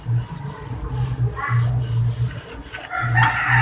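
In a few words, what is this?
rooster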